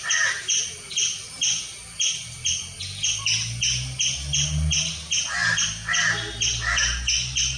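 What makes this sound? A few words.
squirrel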